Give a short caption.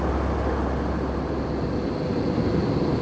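Steady cabin noise of an Airbus A319-111 with CFM56 engines in flight: the engines' drone and rushing airflow, with a thin steady whine.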